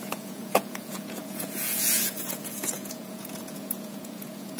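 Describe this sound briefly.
Scattered small clicks and ticks of a screwdriver and small screws on a laptop's metal palmrest frame.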